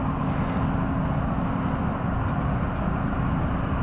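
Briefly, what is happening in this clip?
Kawasaki engine of a Commuter three-wheeler running steadily at idle.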